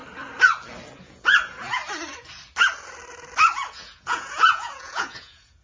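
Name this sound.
dog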